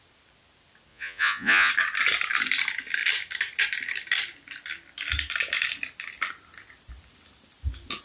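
Ice cubes rattling and clinking against a tall drinking glass as a cocktail is stirred with a straw: a long run of quick clinks starting about half a second in, then a shorter run, with a few single clicks near the end.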